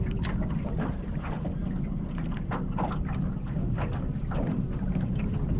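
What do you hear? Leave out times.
Small aluminium fishing boat on open water: a steady low rumble with wind on the microphone and many small scattered ticks and knocks.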